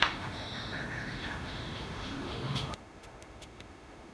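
Handling sounds: scattered light clicks and a soft rustle as a headscarf is adjusted close to the microphone, over faint room noise that drops quieter about two and a half seconds in.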